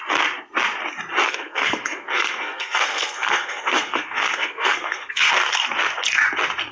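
Frozen mixed-berry ice chunks coated in matcha and milk powder being chewed close to a clip-on microphone: crisp crunches about twice a second.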